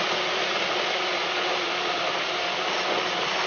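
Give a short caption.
Electric immersion blender running steadily, blending oat flakes into hot water, with a constant motor hum and whine.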